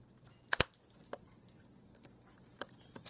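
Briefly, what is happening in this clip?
Scattered small plastic clicks and snaps from a mid-2009 MacBook Pro (A1286) keyboard as a keycap is pressed back onto its key mechanism.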